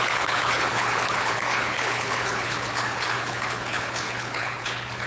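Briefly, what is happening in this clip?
A large audience applauding, the clapping gradually dying down.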